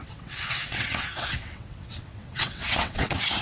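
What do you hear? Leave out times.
Glossy pages of a photo book turned and handled by hand, paper rustling and sliding in three separate bursts.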